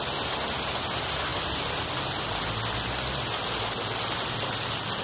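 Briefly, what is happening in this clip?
Fountain jets splashing into their basins close by, a steady rush of falling water.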